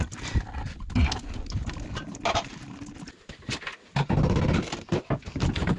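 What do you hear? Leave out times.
Rapid, irregular clicking, tapping and knocking of hand tools on the metal pipework and fittings under a wash basin, with close rubbing and handling noise.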